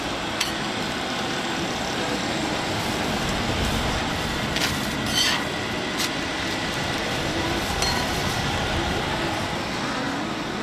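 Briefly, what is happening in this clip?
Metal spatula scraping and tapping on a crepe griddle while a crepe is folded, a few sharp clicks over a steady background hum.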